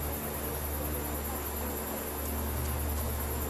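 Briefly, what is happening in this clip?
Night-time insect chorus.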